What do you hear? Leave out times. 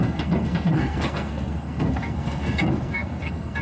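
Hyundai crawler excavator's diesel engine running steadily under load while it crawls up onto a steel flatbed truck deck, with repeated clusters of loud metallic clanks and knocks from its steel tracks and bucket against the deck.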